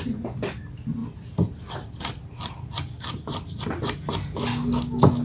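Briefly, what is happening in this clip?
A kitchen knife scraping the scales off a freshly caught grunter fish on a wet wooden board.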